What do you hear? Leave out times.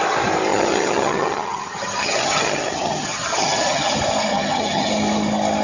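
Tractor engine running steadily with a Maschio Gaspardo Scorpion chopper cutting Napier grass.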